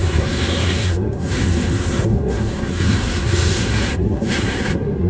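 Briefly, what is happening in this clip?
Airbrush spraying paint with a steady hiss, cut by brief pauses as the trigger is let off, over the steady hum of a spray booth's exhaust fan.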